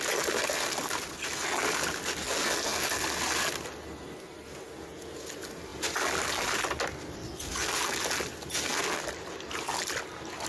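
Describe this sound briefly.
Molded sand-and-cement balls crumbled by hand over a basin of muddy water: gritty sand pouring and trickling into the water in repeated swells, with wet sloshing and squelching as a soaked chunk is dipped and squeezed. A few sharp crackles come as pieces break off.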